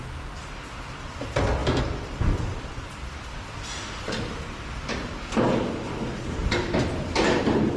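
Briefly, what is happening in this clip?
Stainless steel tray being handled and fitted onto a truck's frame brackets: metal knocks and clanks.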